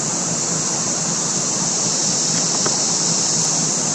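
Steady high-pitched chorus of insects, with a couple of faint ticks partway through.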